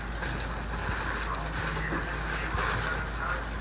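Clear plastic bag crinkling and rustling as the wrapped mask inside it is handled, with a few faint clicks.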